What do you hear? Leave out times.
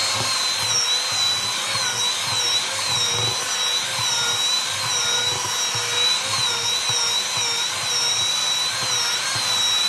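Electric hand mixer with dough hooks running steadily while kneading bread dough in a bowl: a high motor whine that wavers slightly in pitch.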